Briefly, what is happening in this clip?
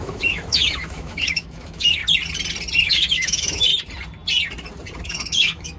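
A flock of budgerigars chirping and warbling continuously, with occasional wing flaps and small knocks from a wooden nest box being handled.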